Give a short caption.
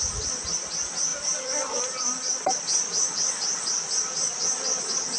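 Insects chirping steadily at a high pitch in a fast, even pulse. A few sharp knocks and a short scrape come from honeycomb being cut with a knife on a wooden board.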